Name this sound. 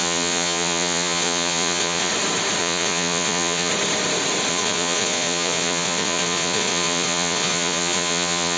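band saw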